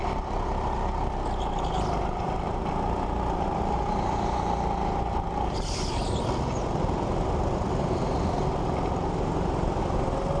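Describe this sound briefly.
Go-kart engine running at speed, its pitch rising and falling as the kart brakes and accelerates through the corners, over a steady rumble.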